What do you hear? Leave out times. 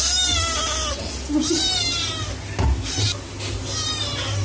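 A kitten meowing over and over, about six drawn-out meows that grow fainter.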